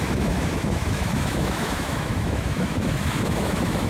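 Gulf surf breaking and washing up the beach, with wind buffeting the microphone in a gusty low rumble.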